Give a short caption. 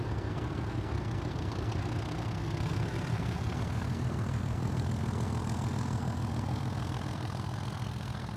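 Diesel train engines running loud and steady with a held hum.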